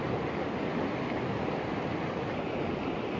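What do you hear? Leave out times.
A river rushing steadily.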